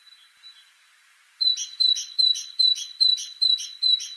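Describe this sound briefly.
Great tit singing.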